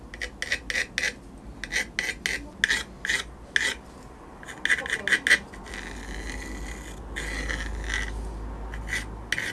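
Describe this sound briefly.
Red pencil scratching across a kydex sheath in quick bursts of short strokes, with pauses between them, as lines are drawn on the plastic; a steady low hum underneath.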